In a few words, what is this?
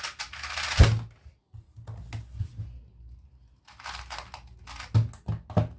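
puzzle cube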